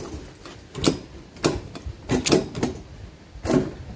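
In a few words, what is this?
clicks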